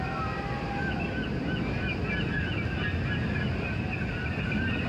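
Steady rumbling noise of a Bolliger & Mabillard mega coaster train being hauled up its lift hill, heard from a distance, with a high, wavering whistle-like sound running over it.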